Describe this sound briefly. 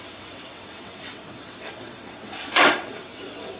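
Gloved hand rubbing a black ebony oil finish into a curly maple board, a soft steady rubbing of pad and glove on wood.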